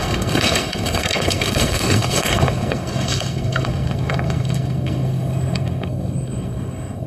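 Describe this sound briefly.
A compound bow shot at a blacktail buck.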